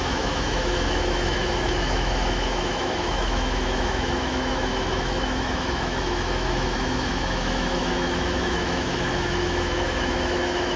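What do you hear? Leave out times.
TransPennine Express Class 185 diesel multiple unit arriving and running past along the platform, its underfloor diesel engines giving a steady drone.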